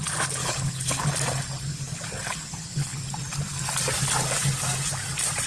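Monkeys splashing and scrambling through a shallow muddy puddle: irregular splashes and sloshes, over a low steady hum.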